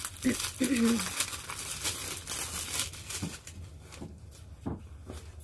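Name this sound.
plastic bag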